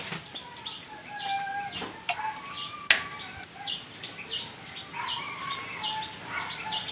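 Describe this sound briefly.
Birds chirping busily in rapid short chirps, mixed with whistled calls that rise and fall, and a few sharp knocks.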